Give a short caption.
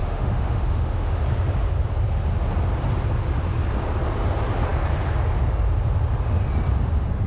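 A car driving slowly through town traffic: a steady low rumble of road and wind noise.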